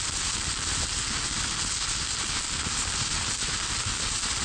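Wood campfire burning under a grill grate with food sizzling on it: a steady hiss with faint, scattered crackles.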